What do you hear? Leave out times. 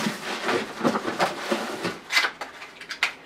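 Cardboard box flaps opened.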